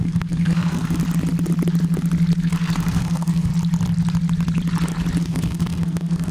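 Steady low drone of a theta-wave tone under a rushing wash of noise like pouring or running water, which swells and fades irregularly.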